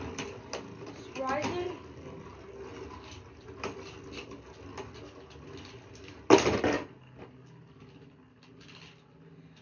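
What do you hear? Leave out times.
Two Beyblade Burst tops, Spriggan Requiem and Achilles, spinning and clashing in a plastic stadium.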